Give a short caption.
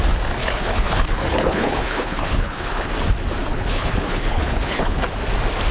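Wind buffeting the microphone in a heavy, uneven rumble, over the steady wash of waves against the jetty.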